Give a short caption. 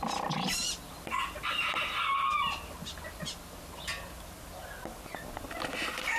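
Fowl calling.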